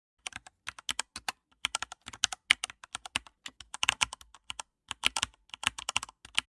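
Typing on a computer keyboard: quick runs of key clicks with two short pauses, starting just under half a second in and stopping shortly before the end.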